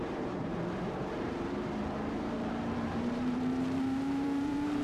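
Stock car V8 engines running at speed around the oval, one engine's pitch climbing steadily through the second half.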